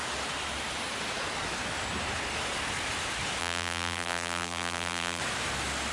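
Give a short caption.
Steady hiss and rumble of heavy traffic on a rain-soaked avenue, tyres swishing on wet asphalt, mixed with falling rain.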